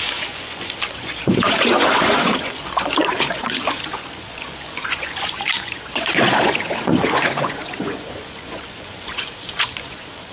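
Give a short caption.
Gear being loaded into a wooden cedar-strip canoe: irregular knocks, bumps and scraping as a plastic barrel goes into the hull.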